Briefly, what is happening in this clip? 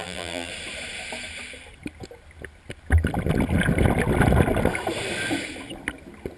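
Scuba diver's regulator breathing heard underwater.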